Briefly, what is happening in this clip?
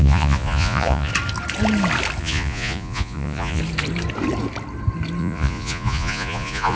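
Shallow muddy water sloshing and dribbling as hands grope through mud and wet grass.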